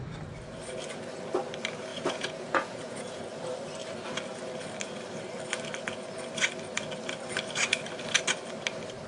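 Irregular sharp plastic clicks and rustles as a nylon cable tie is threaded and pulled tight around motor wiring, with the clicks coming thickest in the second half. A faint steady hum runs underneath.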